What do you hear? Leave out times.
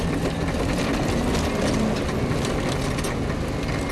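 Off-road rally vehicle's engine running hard, its revs rising and falling again and again as it drives over rough grassland, with occasional sharp knocks from the vehicle over the bumps.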